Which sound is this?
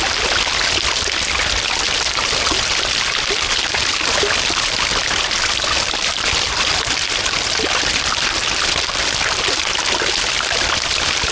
Sound effects > Natural elements and explosions
250710 20h26 Esperaza Place de la laïcité - NW edge -Close-up of Top of western fountain - MKE600
Subject : Recording the fountain from Place de la laicité in Esperaza. Here focusing on the top of the western tower. Sennheiser MKE600 with stock windcover P48, no filter. Weather : Processing : Trimmed in Audacity.
Shotgun-mic, Shotgun-microphone, 11260, Esperaza, close-up, FR-AV2, MKE600, July, Aude, Tascam, Single-mic-mono, MKE-600, Juillet, water, Hypercardioid, 2025, output, Sennheiser, Fountain